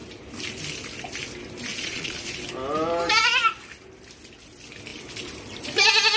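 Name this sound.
goat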